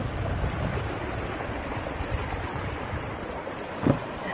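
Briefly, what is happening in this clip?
Creek water running steadily over rocks, an even rushing noise.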